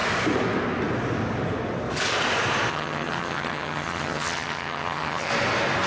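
Ice hockey play in an indoor rink: a steady hiss of skates on the ice that turns louder about one and a half seconds in, with a few sharp knocks of sticks and puck.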